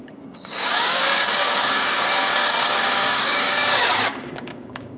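Power drill spinning a thin twisted-wire brush inside the threaded bore of a tap wrench's knurled chuck: the motor spins up just under a second in, runs steadily for about three seconds, then stops.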